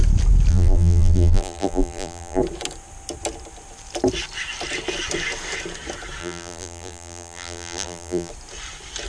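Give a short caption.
Scattered light knocks and taps against a plastic fishing kayak's hull as the angler moves and handles his gear, over faint water sounds.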